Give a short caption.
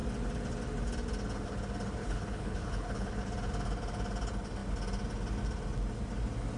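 Inside the cabin, a 2005 Dodge Grand Caravan's 3.3-litre V6 running under load over steady low rumble, its pitch shifting several times. This is the knock or rattle under load that the owner is recording, which a Chrysler dealer put down to an engine-computer software issue.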